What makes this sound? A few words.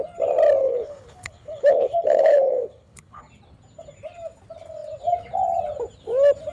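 dove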